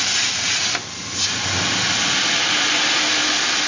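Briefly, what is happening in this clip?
Hypertherm-powered CNC plasma torch cutting sheet metal: a loud, steady hiss of the plasma arc.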